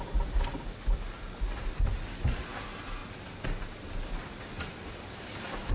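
Scattered soft knocks, footfalls and clothing rustle as two people walk up and sit down on wooden chairs, with a louder thump near the end as they settle onto the seats.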